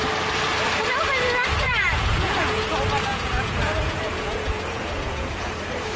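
Outdoor street ambience: indistinct voices of onlookers, briefly clearer about a second or two in, over a steady engine hum from a passing parade float's vehicle.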